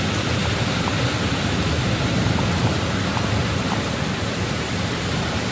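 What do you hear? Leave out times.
Metal lathe boring a steel truck axle hub.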